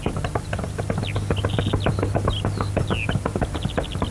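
Hooves of two horses clip-clopping on the ground, many quick irregular strikes.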